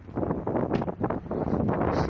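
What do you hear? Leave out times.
Wind buffeting a phone's microphone, a loud low rumble with short rustling knocks from handling.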